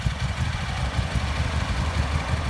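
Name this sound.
motorcycle engine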